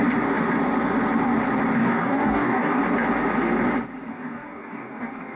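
Paddle steamer's paddle wheel turning in its paddle box, a loud, steady mechanical churning with light ticks. About two-thirds of the way through it drops suddenly to a quieter level.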